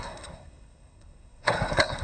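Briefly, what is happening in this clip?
Small gasoline engine on a rear-tine tiller being pull-started by its recoil cord again and again, each pull a short burst of cranking with quiet gaps between. It is a cold start that does not catch, and the engine never keeps running.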